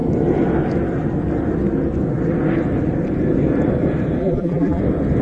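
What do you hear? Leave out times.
A steady low rumble, with faint crunching ticks of a cat chewing dry kibble.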